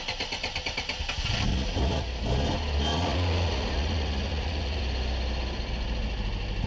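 Alfa Romeo GT1600 Junior's twin-cam four-cylinder engine cranking on the starter with quick, even pulses, catching after about a second and a half. It revs briefly, then settles into a steady idle.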